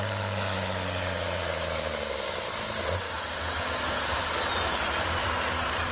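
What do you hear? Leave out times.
Diesel semi truck pulling a weight-transfer sled at full throttle.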